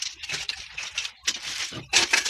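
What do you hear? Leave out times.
Hand tools working at plastic pipe fittings: sharp knocks and two runs of fast, rattling scraping strokes.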